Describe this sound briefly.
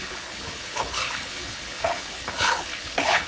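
Cubed potatoes sizzling in hot oil in a pan while being stirred.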